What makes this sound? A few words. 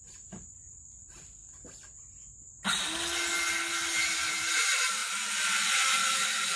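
cordless drill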